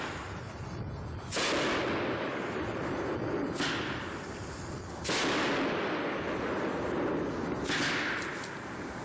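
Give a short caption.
A 500-gram consumer fireworks cake firing its shots one after another.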